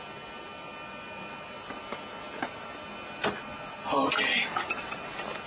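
A faint steady electrical hum, then a sharp click and a brief clatter of knocks and rattles near the end.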